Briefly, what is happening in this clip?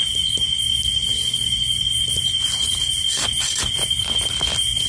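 Insects trilling steadily in the forest.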